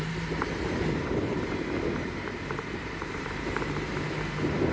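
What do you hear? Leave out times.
A car driving on city streets.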